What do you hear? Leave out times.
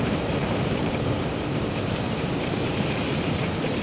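Steady rush of wind over the microphone of a Suzuki Gixxer SF 155 held flat out at about 124 km/h in fifth gear, with the single-cylinder engine droning underneath.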